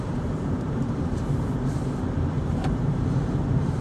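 Automatic Toyota Yaris driving at track speed, heard from inside the cabin: steady engine and road noise that slowly grows louder toward the end.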